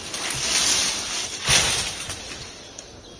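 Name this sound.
hand saw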